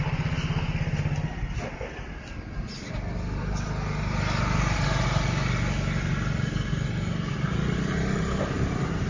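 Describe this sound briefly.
Small motorcycles passing close by with their engines running.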